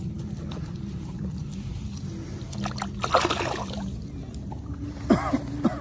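Water sloshing and splashing in shallow water as fish are grabbed by hand, with a louder splash about three seconds in and two more near the end, over a steady low hum.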